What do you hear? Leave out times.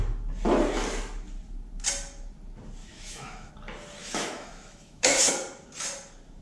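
A 12-inch Marshalltown steel trowel scraping setting-type joint compound over taped drywall. It makes about ten short sweeping strokes, spaced irregularly.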